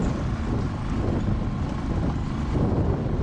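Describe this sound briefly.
Steady rumble of a vehicle travelling over an unpaved gravel road.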